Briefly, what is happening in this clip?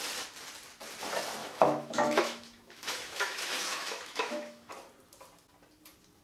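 Plastic packaging bags crinkling and rustling as they are handled, with light clatter of small parts, in several spells.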